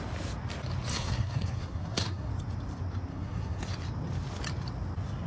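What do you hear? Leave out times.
Handling of a backpacking stove kit: a stuff sack rustled and a canister stove screwed onto a gas canister.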